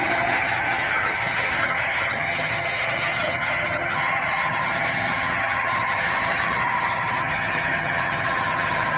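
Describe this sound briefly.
Kubota tractor's diesel engine running steadily under load while its front blade pushes and grades loose soil.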